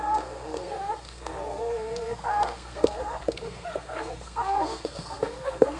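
Newborn German Shorthaired Pointer puppies squeaking and whimpering over one another in high, wavering cries that hardly stop, with short wet clicks as the mother licks them.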